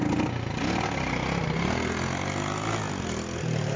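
Honda ATC70's single-cylinder four-stroke engine, bored out to 128 cc with a Nice cylinder and Takegawa Superhead, revved up from idle. The pitch rises and falls as the throttle is worked, then eases back about three and a half seconds in.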